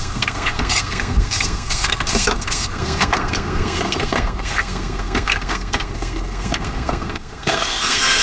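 Plastic fan trim ring clicking and knocking as it is pressed into the ceiling opening. About three-quarters of the way through, a cordless drill starts driving the trim screws, its motor whine rising and falling in pitch.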